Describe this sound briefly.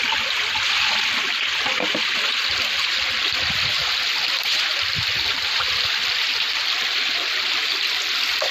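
Steady trickling of running water, with a few brief, louder splashes and knocks.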